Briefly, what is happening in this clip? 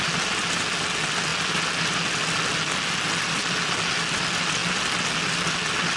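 Cessna 172N's piston engine and propeller running steadily in level flight, heard from a camera mounted outside the aircraft, with a heavy, even rush of wind over it.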